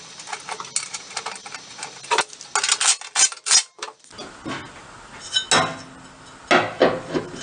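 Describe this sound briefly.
Loose metal parts and tools clinking and clanking during hand work on an Ariens snowblower's steel auger housing.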